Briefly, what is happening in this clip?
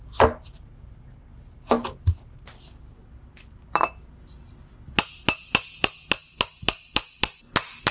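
Scattered small clicks and knocks of metal and plastic parts being handled and pressed together as a brake master cylinder is reassembled.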